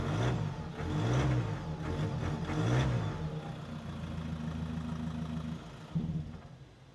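Ford Everest diesel engine breathing through an aftermarket JTC titanium exhaust, blipped three times in quick rising-and-falling revs, then idling steadily. The exhaust note is not deafeningly loud. A short click comes near the end.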